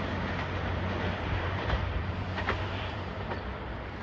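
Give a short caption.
Steady low rumble and hum of a distant diesel limited express train running, over an even background noise.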